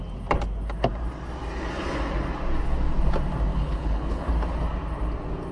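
Steady rumble of traffic passing on a dual carriageway, heard from inside a stopped car, with one passing vehicle swelling louder and fading away between about two and three seconds in. Two sharp knocks sound about half a second and a second in.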